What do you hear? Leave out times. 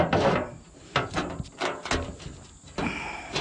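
Sheet-metal chimney roof flashing being worked up under asphalt shingles.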